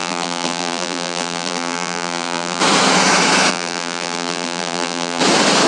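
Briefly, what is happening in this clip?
Chicago 'L' rapid-transit car with AC traction motors running under power, heard from inside.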